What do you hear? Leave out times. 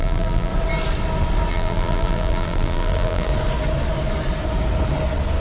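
Norfolk Southern diesel freight locomotives passing close with a double-stack container train.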